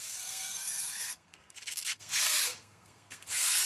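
Milwaukee 18V cordless drill spinning a baseball bat handle chucked in it, in several short runs. There is a spin-up and wind-down about two seconds in, and a loud steady run near the end that stops suddenly.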